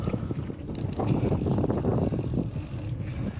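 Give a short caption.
Bike-mounted action camera on a cyclocross bike riding fast over rough grass and a muddy rut: a steady rumble of knobby tyres with many small knocks and rattles from the bike jolting, and wind buffeting the microphone.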